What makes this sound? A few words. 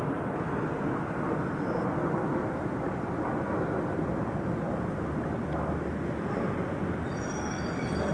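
vehicle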